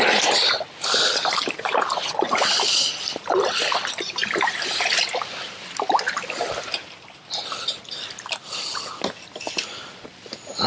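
Kayak paddle dipping into shallow marsh water: irregular splashes and drips from the blade, thinning out in the second half.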